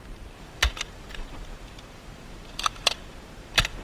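Nerf N-Strike Elite Strongarm blaster being worked and fired: a single click about a second in, a quick pair of clicks near three seconds as the priming slide is pulled back and pushed forward, then the sharper click of the dart being fired just before the end.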